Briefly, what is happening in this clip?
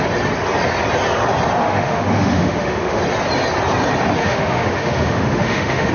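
WDP-4D diesel locomotive sounding its horn as it closes in.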